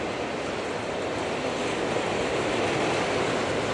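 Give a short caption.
Loaded autorack freight cars rolling past, their steel wheels running on the rails with a loud, steady rolling noise.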